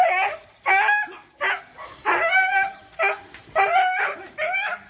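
Dog barking repeatedly, about eight barks in quick succession, one of them drawn out longer near the middle.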